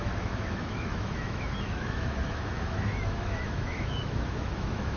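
Outdoor city ambience heard from high up: a steady low rumble of distant city noise, with a few faint, short bird chirps scattered through it.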